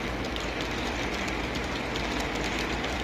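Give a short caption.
HO-scale model coal train rolling past: a steady rumble of metal wheels on the track, with a continual patter of small clicks as the hopper cars' wheels cross rail joints and the diamond crossing.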